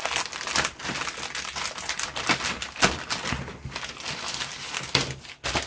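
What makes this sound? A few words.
plastic bag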